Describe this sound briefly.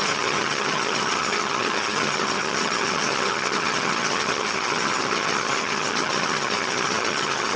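Plastic blow-moulding machine running with a loud, steady mechanical noise and an even hum underneath.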